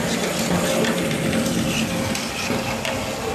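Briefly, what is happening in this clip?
Märklin model steam locomotive running along the track with its wagons.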